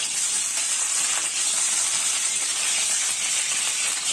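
Pointed gourd pieces sizzling steadily as they fry in hot mustard oil in a steel wok, while a steel spatula turns them over with a few light scrapes.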